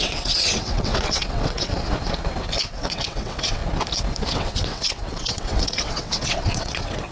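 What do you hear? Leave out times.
Close-miked crunching and chewing of crispy breaded fried chicken: a steady run of crackly bites with chewing between them.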